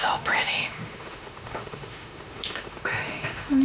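A woman's soft, mostly whispered speech under her breath, with a short click partway through; a spoken word starts just before the end.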